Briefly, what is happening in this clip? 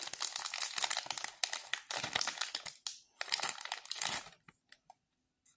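Plastic snack bag crinkling and rustling as it is opened and handled, in several bursts of crackle with short pauses between.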